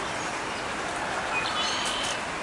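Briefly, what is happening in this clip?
Small songbirds giving a few short chirps over a steady hiss of background noise.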